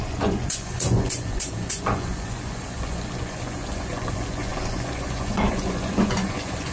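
Mutton gravy simmering faintly in an open pressure cooker, boiling off its remaining water. A quick run of about five sharp clicks comes in the first two seconds, and one more later.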